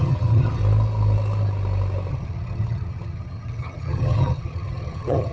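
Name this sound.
engine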